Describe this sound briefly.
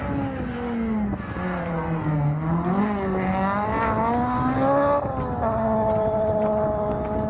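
Rallycross hatchback's engine revving hard, its note falling and rising with the throttle.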